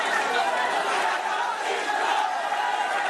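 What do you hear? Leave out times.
A large crowd of many voices shouting and talking at once.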